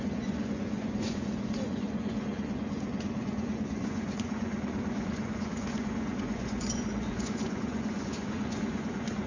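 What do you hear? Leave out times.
A steady low hum over constant outdoor background noise, with a few faint clicks; no train passes close by.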